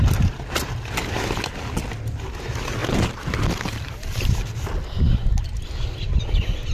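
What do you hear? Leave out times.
A cauliflower plant being harvested by hand: a long run of irregular snaps, cracks and rustles from its stalk and leaves, with a few heavier thumps.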